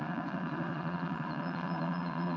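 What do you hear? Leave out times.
Engine-like running from the RC model work boat, steady with a rapid low pulse that grows slightly louder.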